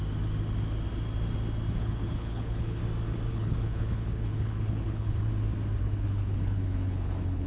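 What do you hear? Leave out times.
Engine of a BMW RT touring motorcycle's boxer twin running along at road speed, with road and wind noise.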